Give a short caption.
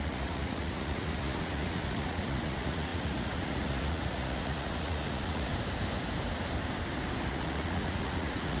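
Steady rushing of the River Feugh in flood, a torrent of white water pouring through the Falls of Feugh.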